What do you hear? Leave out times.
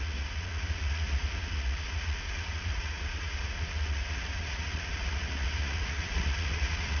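Motorcycle riding at road speed: steady wind rush and low buffeting on the bike-mounted camera's microphone.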